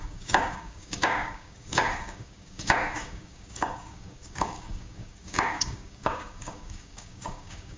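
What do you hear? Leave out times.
Chef's knife dicing onion on a wooden chopping board.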